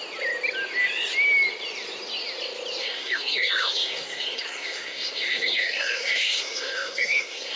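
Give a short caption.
Many birds chirping and calling over a steady high insect trill.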